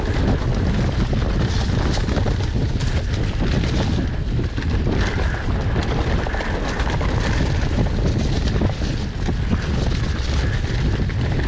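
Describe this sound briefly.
Wind buffeting the microphone of a camera on a mountain bike riding fast down a wet dirt trail, mixed with the rumble of the tyres and knocks and rattles from the bike over the ground.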